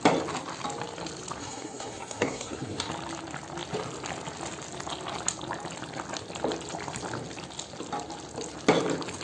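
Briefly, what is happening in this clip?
Chicken pieces simmering in a sauce in a stainless steel pot, the liquid bubbling steadily while a spoon stirs them and knocks against the pot now and then.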